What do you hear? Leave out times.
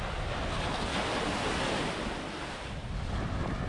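Ocean surf washing on a beach.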